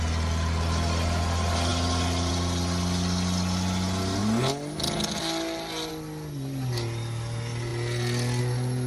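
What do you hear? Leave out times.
Turbocharged Cummins 5.9-litre inline-six diesel of a 2003 Dodge Ram, heard from inside the cab as the truck pulls away and accelerates.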